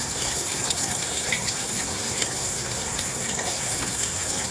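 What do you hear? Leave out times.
A stream of water pouring and splashing steadily, with small knocks from hands working under it and a steady high-pitched whine behind.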